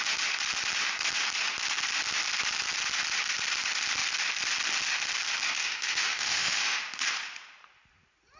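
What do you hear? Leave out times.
A long string of firecrackers going off: a rapid, unbroken crackle of small bangs.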